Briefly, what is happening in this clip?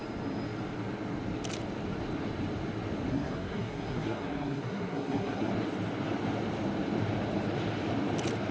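Bernina Railway train running round a curve: a steady rumble of wheels on rail with thin, high wheel squeals now and then.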